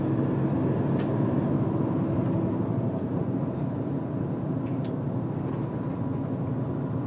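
Steady road and engine noise heard from inside a moving car: an even, low rumble.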